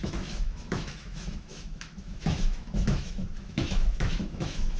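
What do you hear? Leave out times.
Boxing gloves landing in quick, irregular smacks during sparring, mixed with the boxers' sharp breaths.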